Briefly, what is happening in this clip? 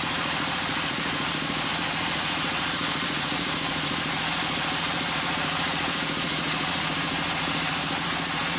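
A band sawmill running steadily as its blade cuts lengthwise through a large log, a continuous machine hum under an even high hiss.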